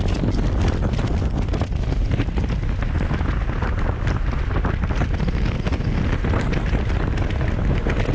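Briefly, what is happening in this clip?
Heavy wind buffeting on the microphone of a Kymco Xciting 250i maxi-scooter being ridden, a steady, dense rush with the scooter's engine running underneath.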